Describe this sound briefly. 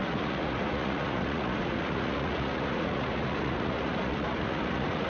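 Onboard sound of a motorcycle riding at speed: a dense, overloaded rush of wind and road noise on the microphone, with the engine's pitch faintly rising and falling underneath.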